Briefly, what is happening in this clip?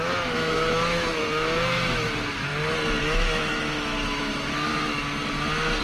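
Aerocharger-turbocharged 2014 Ski-doo XM Freeride snowmobile engine running hard, its revs rising and falling continually as the throttle is worked through powder.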